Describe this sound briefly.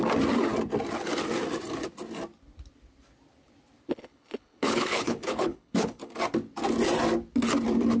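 Repeated rough scraping strokes in two runs.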